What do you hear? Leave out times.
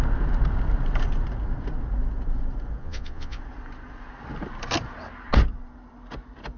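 Car cabin noise picked up by a dashcam.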